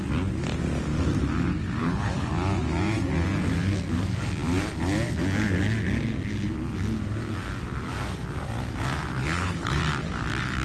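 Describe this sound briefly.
Several motocross dirt bikes running on a track, their engines revving up and easing off as the riders ride the jumps and turns, the overall loudness swelling and fading as bikes pass.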